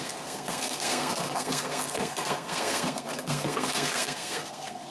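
Cardboard box flaps and packing paper rustling and crinkling with small irregular taps and scrapes as a parcel is opened by hand.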